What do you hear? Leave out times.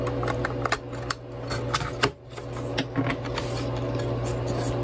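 A metal pry tool scraping and clicking around the seams of a plastic external hard-drive enclosure as its snap clips are popped loose.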